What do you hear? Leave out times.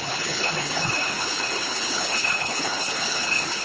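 Small waterfall pouring into a rocky stream pool, a steady rush of water, with a steady high shrill of forest insects above it.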